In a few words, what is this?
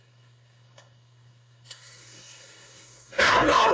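dog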